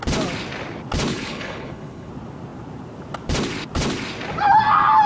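Four gunshots: two about a second apart, then two more in quick succession about three and a half seconds in, each a sharp bang with a short fading tail. A wavering high-pitched tone starts near the end.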